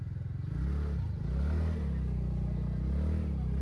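Small scooter engine running at low speed with the throttle opened about a second in, its pitch rising and falling twice as it is ridden slowly into a parking spot.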